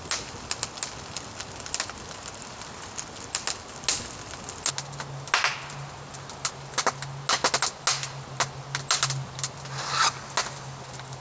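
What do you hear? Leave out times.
Wood campfire crackling and popping as split kindling and logs burn, with many sharp, irregular snaps.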